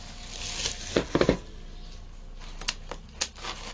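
Packaging being handled as a bubble-wrapped part is lifted out of a foam packing insert. Plastic rustles, a quick cluster of deep thumps comes about a second in and is the loudest part, and a few sharp clicks follow.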